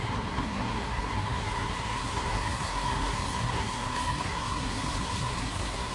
Berlin Bürknerstr., backyard window - storm approaching
autumn morning, a storm is approaching, unusual sounds in the backyard, unquiet air
(Sony PCM D50, Primo EM172)